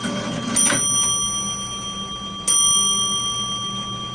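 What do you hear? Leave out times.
Antique French automaton mantel clock striking the hour on its bell.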